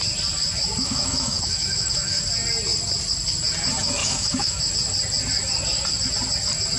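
Forest insect chorus: a continuous high shrill with a fast, even pulse, over a low steady rumble.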